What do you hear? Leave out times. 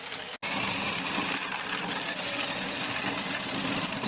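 Electric ride-on toy UTV driving over a concrete driveway: its hard plastic wheels crunch and rattle on the gritty pavement over the whirr of its small drive motor.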